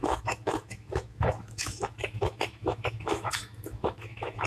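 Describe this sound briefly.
Close-miked eating: a person chewing and crunching through a meal of chicken curry with rice and raw sides.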